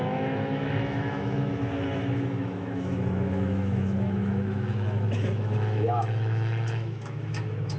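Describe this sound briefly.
Several folkrace cars' engines racing at once, each repeatedly revving up and dropping back as they shift gears, overlapping with one another.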